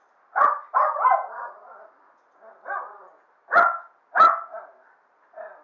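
Dogs barking in short, sharp bursts, about six barks, from dogs excited as their owner gets ready to take them out. The sound is thin and muffled, as from a poor microphone.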